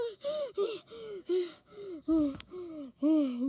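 A boy laughing hard in a string of about ten short, breathy, gasping cries, each falling in pitch.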